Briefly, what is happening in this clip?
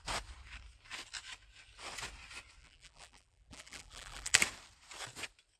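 Dry dead branches being pulled out of deep snow and broken, with boots crunching in the snow. The result is a series of sharp cracks and crunches with quiet gaps between.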